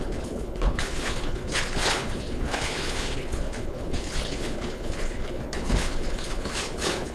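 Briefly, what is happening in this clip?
Trading cards and their packaging being handled: an irregular run of short papery swishes and rustles as cards are slid and shuffled.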